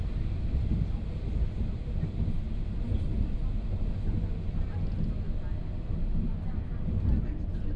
Guanshan Township, Taitung County - Taroko Express
Interior of the train, from Ruiyuan Station to Guanshan Station, Binaural recordings, Zoom H4n+ Soundman OKM II
Guanshan Township, Taitung County, Taiwan, 18 January 2014